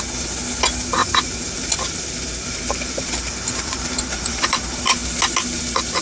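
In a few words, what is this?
clicks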